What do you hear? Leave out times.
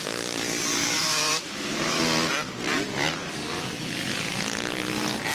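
Several dirt bike engines revving up and down as they ride the motocross track, the pitch rising and falling with each change of throttle.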